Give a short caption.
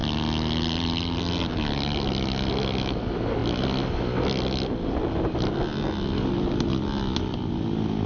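Kawasaki KLX110's small single-cylinder four-stroke engine being ridden hard, revving up and easing off again and again, its pitch climbing through each gear and dropping at shifts and corners.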